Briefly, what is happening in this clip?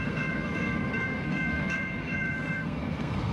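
Freight train of covered hopper cars rolling past, with steady high tones over the wheel noise.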